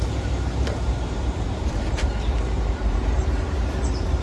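Outdoor background noise at a railway platform: a steady low rumble with a few faint high chirps, and no train passing.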